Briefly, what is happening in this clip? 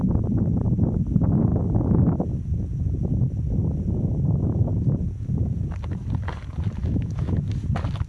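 Wind buffeting the microphone: a low, rumbling noise that swells and dips in gusts. In the later part, footsteps crunching over rough salt crust are mixed in.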